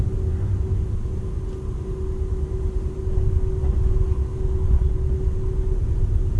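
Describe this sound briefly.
Running noise inside the cabin of a Seibu 001 series Laview limited express train at speed: a steady low rumble of wheels on rails with a constant droning hum.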